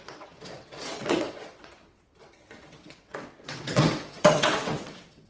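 Orange mold piece being worked loose and pulled off a freshly cast perlite-and-sand concrete hive box. It scrapes and rubs against the concrete in several spells, the loudest about three and a half to four and a half seconds in. Crumbly mix comes loose and falls.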